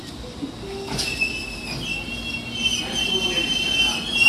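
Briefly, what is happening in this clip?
Aizu Railway 6050 series 200-number electric train pulling in to the platform, its running rumble growing as it nears.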